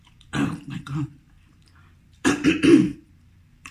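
A woman coughing and clearing her throat in two short bouts, the second louder, about half a second in and again about two and a half seconds in, while eating a spice-seasoned corn cob.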